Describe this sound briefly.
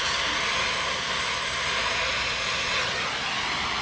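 Gas cutting torch hissing steadily as it cuts through the steel mounts of a worn-out dump-truck liftgate, with louder crackling stretches of sparks and spatter a few times.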